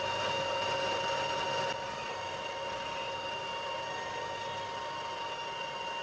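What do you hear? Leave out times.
Colchester Mastiff metal lathe cutting a radius on a hammer face with a radius-turning attachment: the machine runs with a steady whine of several held tones over the noise of the cut.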